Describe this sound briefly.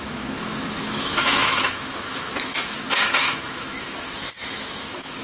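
Small metal and plastic CPU-cooler mounting parts being handled, giving sharp clicks and clinks.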